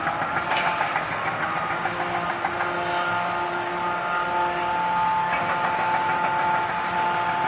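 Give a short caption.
Engine running.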